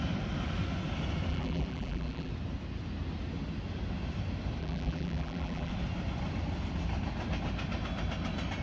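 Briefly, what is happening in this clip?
Freight train cars (tank cars, boxcars and covered hoppers) rolling steadily past: a loud, continuous rumble of steel wheels on the rails with a rhythmic clicking over the rail joints.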